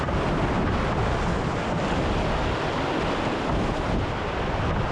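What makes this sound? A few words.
river rapids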